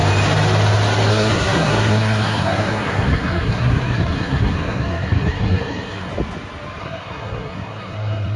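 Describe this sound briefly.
ET122 diesel railcar running past on the station track, its diesel engine droning low.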